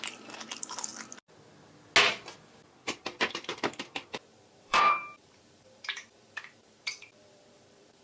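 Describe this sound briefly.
Kitchen clatter of glass and spoon: two loud sharp knocks.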